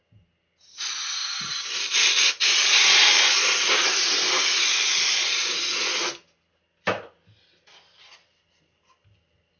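Can of compressed-air duster spraying, a long steady hiss of about five and a half seconds with a brief break about two and a half seconds in, blowing dust out of a dehumidifier's coil and filter. A short knock follows about a second after the spray stops.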